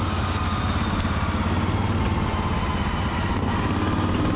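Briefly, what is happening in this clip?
A 12 hp Briggs & Stratton engine on a riding mower runs steadily at speed as the mower drives.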